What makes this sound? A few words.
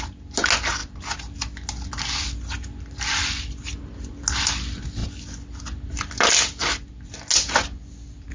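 slime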